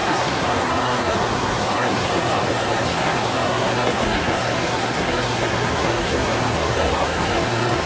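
Cabin noise of a Cessna 172N heard from inside the cockpit: its four-cylinder Lycoming O-320 engine and propeller running steadily under a dense rush of air.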